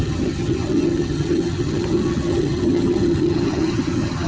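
Airliner cabin noise in flight: a steady, low rumble of the engines and rushing air, heard from inside the cabin.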